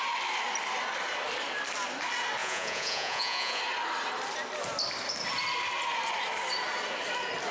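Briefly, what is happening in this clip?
Basketball bouncing on a hardwood gym court, with people's voices echoing through the large gym.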